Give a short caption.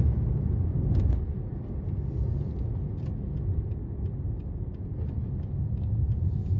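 Road noise inside a moving car's cabin: a steady low rumble of tyres and engine.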